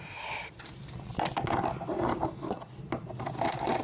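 Metal handcuffs clinking on the wearer's wrists as the hands move, with several sharp clicks spaced through the few seconds over light handling rustle.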